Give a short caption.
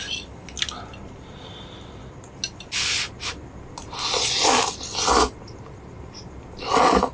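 Noodles being slurped and chewed close to the microphone.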